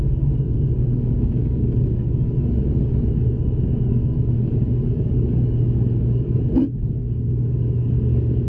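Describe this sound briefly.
ATR 72-500's Pratt & Whitney PW127 turboprop heard from the cabin beside the engine at takeoff power: a loud, steady propeller drone with a strong low hum, through the takeoff roll and lift-off into the climb.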